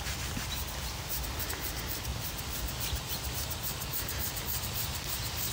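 Fingers scratching a Fjord horse's coat on its rump, a faint run of quick rubbing strokes.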